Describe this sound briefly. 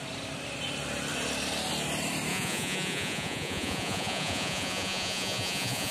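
A motor scooter passes close by.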